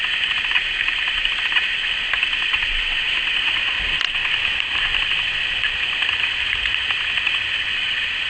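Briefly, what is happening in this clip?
A steady, high-pitched insect drone, typical of a rainforest cicada chorus, carries on throughout.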